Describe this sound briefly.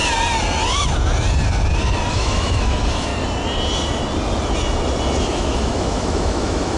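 Small ducted FPV quadcopter (cinewhoop) taking off and flying: its brushless motors and propellers whine, the pitch swooping up and down with the throttle.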